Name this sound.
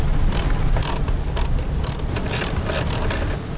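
hand tools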